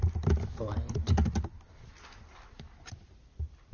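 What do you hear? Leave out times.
Computer keyboard typing: irregular keystroke clicks as code is entered.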